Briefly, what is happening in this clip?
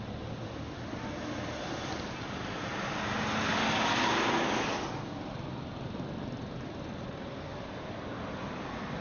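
Rolls-Royce Trent 7000 jet engines of an Airbus A330neo at takeoff thrust, a loud rumble and hiss through the takeoff roll, liftoff and climb-out.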